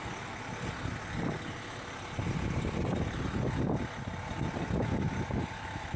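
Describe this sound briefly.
Fire trucks idling in a steady drone with a faint constant tone, while wind gusts buffet the microphone in irregular low rumbles that swell and fade several times.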